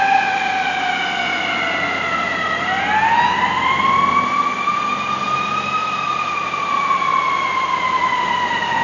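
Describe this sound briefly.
Fire engine siren in a slow wail, fading as the truck drives away.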